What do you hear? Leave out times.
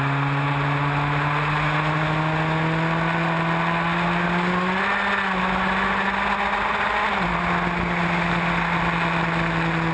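Onboard sound of a Formula Ford racing car's four-cylinder engine at full throttle.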